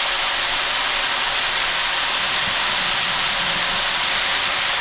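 Potato chips deep-frying in hot oil in a steel wok, a steady sizzling hiss.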